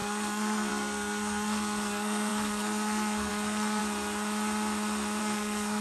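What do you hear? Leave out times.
Makita 335 36 cc two-stroke chainsaw running after a pull-start. It gives a short blip of throttle.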